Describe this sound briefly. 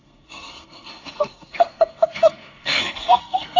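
A person laughing hard after a near-silent start: two runs of quick, high 'ha-ha-ha' bursts, with wheezy gasping breaths between them.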